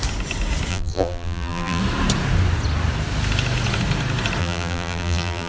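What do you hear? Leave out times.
Hand-cranked stainless-steel pasta machine turning, its cutter rollers slicing a sheet of egg-noodle dough into strands: a steady mechanical grinding with rapid light ticking.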